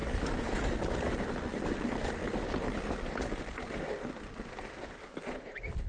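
Wind buffeting the microphone: a steady rush of noise, heaviest in the low end, that eases off near the end.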